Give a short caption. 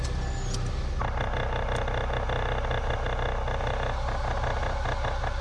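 Diesel engines running steadily close by.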